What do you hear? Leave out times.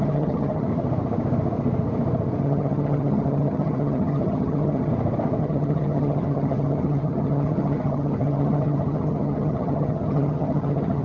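Steady, unchanging low engine drone with a faint hum in it.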